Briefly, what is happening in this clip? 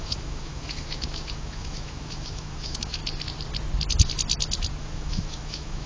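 Goldfinches pecking and cracking seed at a hanging seed feeder.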